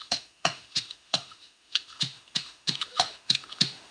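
Wooden pestle pounding garlic and chillies in an earthenware mortar: regular knocks about three a second, with a brief pause about one and a half seconds in.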